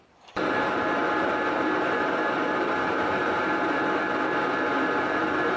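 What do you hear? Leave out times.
A corded angle grinder runs and cuts at an old wooden window frame, its pitch wavering under load.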